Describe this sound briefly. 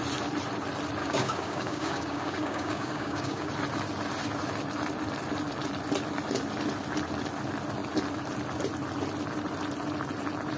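Chinese kale and canned fish in tomato sauce simmering and sizzling steadily in an aluminium wok.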